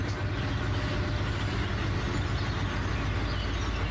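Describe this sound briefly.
Steady low engine rumble of a modern regional train standing at the platform.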